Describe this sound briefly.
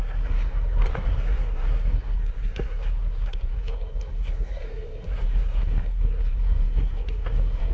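Wind buffeting the microphone in a steady low rumble while cycling, over the noise of bicycle tyres rolling on a gravel track.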